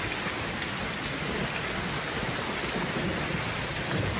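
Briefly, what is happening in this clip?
Steady rain hissing throughout.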